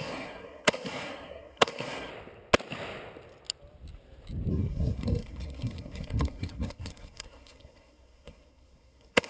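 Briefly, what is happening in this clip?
Knight's Armament SR-15 5.56 mm rifle fired in several strings of quick, sharp shots.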